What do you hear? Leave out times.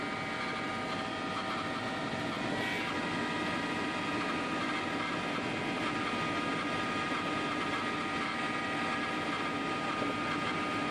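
Helicopter in flight, heard from inside the cabin: a steady, loud noise of engine and rotors with a constant high whine over it.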